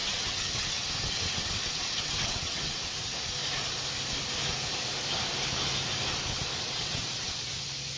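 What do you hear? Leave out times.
Load of broken glass and rubble sliding out of a tipping dump truck and down a slope: a continuous rushing hiss of shards and debris pouring. The truck's engine runs underneath.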